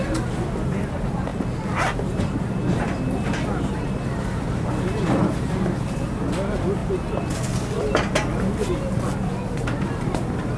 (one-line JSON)
{"title": "Flushing, Queens, NY, USA - New World Mall J Mart 1", "date": "2017-03-04 12:12:00", "description": "Standing next to the durian fruit display in the produce section of J Mart Supermarket", "latitude": "40.76", "longitude": "-73.83", "altitude": "12", "timezone": "America/New_York"}